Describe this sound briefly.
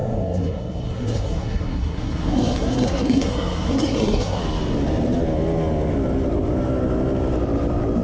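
Yamaha YZ250 two-stroke dirt bike engine being ridden off-road, its revs rising and falling with the throttle.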